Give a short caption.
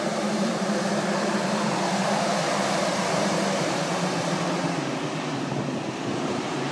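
Kubota tractor's diesel engine running while its towed C&N Bug Vac, an insect vacuum for sucking lygus bugs off crop rows, draws a loud rush of air.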